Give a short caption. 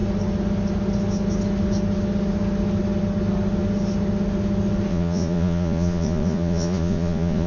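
Bus engine idling steadily, heard from inside the passenger cabin while the bus waits in traffic.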